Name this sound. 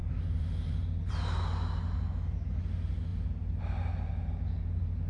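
breathing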